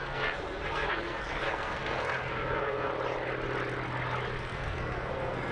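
Hawker Sea Fury's radial piston engine droning steadily in flight, a deep, continuous propeller-aircraft hum.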